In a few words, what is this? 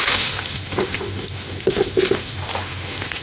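water splashing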